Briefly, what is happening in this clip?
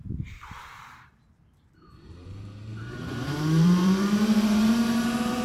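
Electric propeller motor of a handmade li-po-powered bait boat run up out of water.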